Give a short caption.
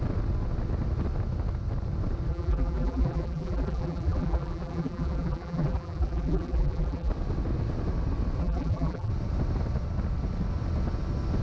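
Fishing boat's outboard motor running steadily while the boat travels across the lake, a constant engine drone mixed with rushing wind and water noise.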